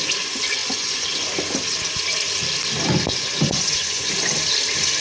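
Sliced onions sizzling in hot oil in an open pressure cooker, a steady hiss, with two sharp clicks a little past three seconds in.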